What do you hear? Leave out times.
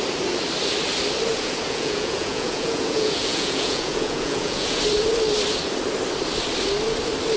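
Wind blowing through forest treetops.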